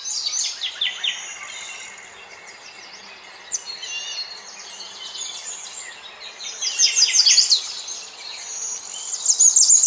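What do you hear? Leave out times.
Birdsong recording: birds chirping and trilling over a faint steady hiss.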